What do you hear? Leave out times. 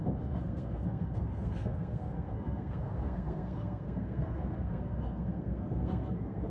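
Tatra T3SU tram running along the rails.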